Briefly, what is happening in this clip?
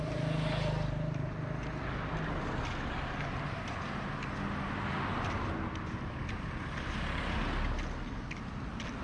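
Road traffic on a busy street: cars and trucks passing one after another over a steady hum of running engines.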